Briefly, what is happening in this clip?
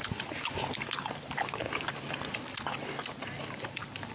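Close-up eating sounds of people eating with their hands: chewing with irregular small wet clicks and lip smacks, over a steady high-pitched insect chirr.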